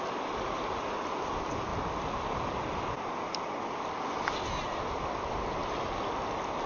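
Steady wind noise on the microphone mixed with the rush of the river current. A few faint ticks come through, one near the middle.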